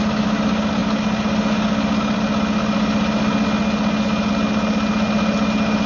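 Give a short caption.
Aerial ladder fire truck's diesel engine idling steadily, an unchanging hum with a faint high whine above it.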